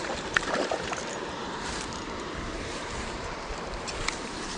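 Hooked trout splashing briefly at the surface, then handling noise and a few sharp clicks as it is landed on a grassy bank, over steady outdoor noise.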